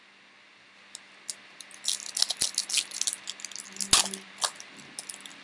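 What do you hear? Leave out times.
Foil trading-card pack being torn open and crinkled in the hands.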